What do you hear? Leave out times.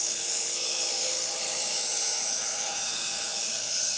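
Steel lawn mower blade ground on the wheel of a running MAT bench grinder: a loud, steady hissing grind with a hum underneath.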